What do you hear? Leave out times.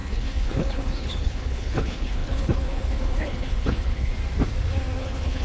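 Honeybees humming steadily and faintly as they work mustard flowers, with a few soft clicks.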